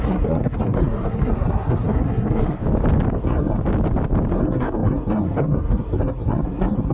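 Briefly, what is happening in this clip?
Steady road and wind noise from a car driving on an expressway, with wind buffeting the microphone.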